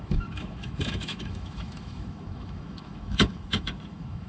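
Handling noises on a fishing boat's deck: a scatter of sharp knocks and clicks, the two loudest about three and a half seconds in, over a steady low rumble.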